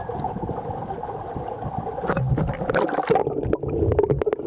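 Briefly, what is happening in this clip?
Dog paddling in a swimming pool.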